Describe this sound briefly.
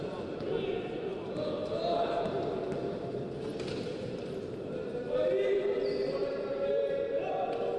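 Basketball bouncing on a wooden court, with scattered knocks and indistinct shouted voices that echo in a large sports hall.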